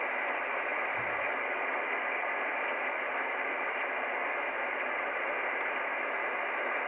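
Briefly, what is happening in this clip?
Shortwave static hissing from an Icom communications receiver as it is tuned across the 22-meter band between stations.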